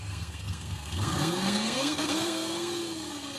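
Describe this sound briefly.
Drag-racing cars on a drag strip.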